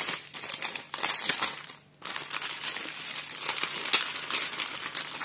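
Clear plastic bags crinkling and rustling as small packets of diamond painting rhinestones are handled and pushed back into a cellophane bag. The rustling stops briefly about one and a half seconds in, then carries on.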